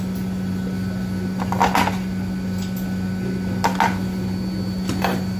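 A few light clicks from handling on a workbench, the sharpest about one and a half seconds in and two fainter ones later, over a steady low electrical hum.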